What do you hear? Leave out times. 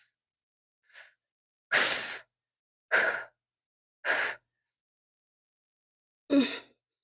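A person breathing hard while exercising.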